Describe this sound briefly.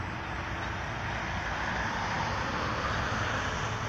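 A heavy vehicle approaching and passing close.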